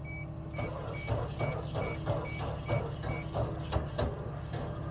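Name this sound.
car starter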